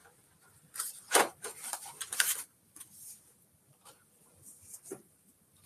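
Stiff plastic quilting templates being picked up and handled: a few scattered light taps and clicks, the sharpest about a second in.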